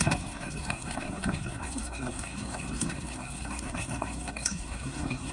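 A wire whisk beating a thin chocolate mixture in a stainless steel saucepan, its wires ticking and scraping against the pan's sides and bottom in a quick, steady run.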